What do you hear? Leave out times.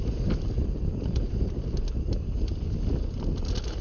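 GT Sanction full-suspension mountain bike ridden fast down a rough dirt and rock trail, heard close up from the rider's chest: a continuous low rumble of wind and tyres on the dirt, with constant rattling, clicks and knocks from the chain and frame over rocks and bumps.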